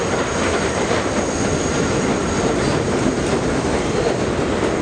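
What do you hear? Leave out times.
R42 subway cars running past on elevated track, a steady loud rumble of wheels on rail.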